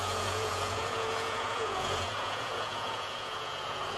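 Diesel engine of a crane-equipped logging truck running steadily at idle, with a faint wavering whine over it; the low engine hum drops away a little past two seconds in.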